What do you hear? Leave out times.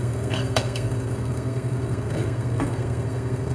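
Melted butter sizzling and bubbling on a hot flat griddle, over a steady low hum.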